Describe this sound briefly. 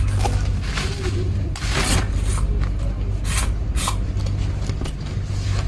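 A steady low hum of the shop interior, with scattered rustling and light clicks as an umbrella is opened and handled.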